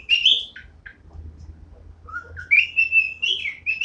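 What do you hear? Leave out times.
Cockatiel singing.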